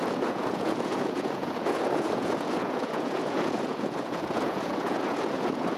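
Storm wind in gusts of up to 100 km/h blowing hard across the microphone: a loud, steady rush that swells and dips slightly throughout.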